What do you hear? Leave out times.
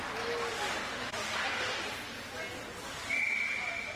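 Ice hockey rink sounds: skate blades scraping and hissing on the ice as players skate, with sticks and puck clattering and voices in the arena.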